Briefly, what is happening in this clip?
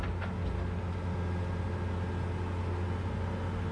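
CAT 321C excavator's diesel engine running steadily under load, heard from inside the cab, with the hydraulics working as the bucket digs dirt. A few clanks and scrapes of the bucket.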